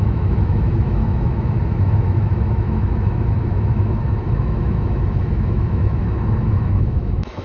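Steady low road rumble of a car heard from inside the cabin while it drives along a highway. Near the end it cuts off suddenly to a quieter outdoor sound with a few light clicks.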